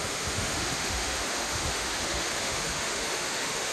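Dunn's River Falls: water cascading over rocky terraces, a steady, even rush of white noise.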